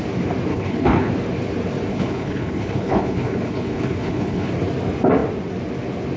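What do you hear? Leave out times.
Heavy plaster mould pieces knocking as they are lifted and set down around a cast toilet body.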